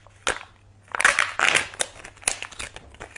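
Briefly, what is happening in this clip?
Kinder Joy egg packaging being peeled and unwrapped by hand.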